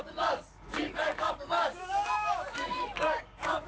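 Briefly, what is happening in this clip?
A crowd chanting "Off the bus!" in a steady rhythm.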